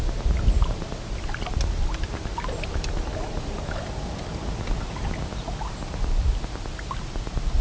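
Wind rumbling and buffeting on the microphone aboard a boat on open water, with faint scattered ticks and small splashes of water lapping against the hull.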